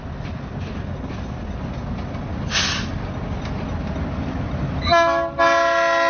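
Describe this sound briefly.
ALCo RSD16 diesel locomotives running as a freight train passes, with the steady low rumble of engines and wheels.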